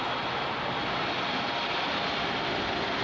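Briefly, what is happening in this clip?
Jet airliner engines: a steady loud roar with a faint whine over it.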